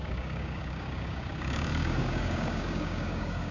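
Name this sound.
tractor engine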